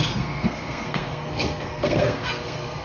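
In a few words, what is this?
room hum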